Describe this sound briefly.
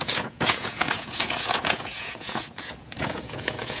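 Paper sheets rustling and crinkling as they are handled and slid across a notebook, with irregular crackles and scrapes.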